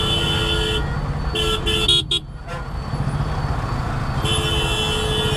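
Vehicle horns sounding in long held blasts over a steady low rumble. One blast is already going and stops about a second in, a short one comes around two seconds in, and another long blast starts near the end.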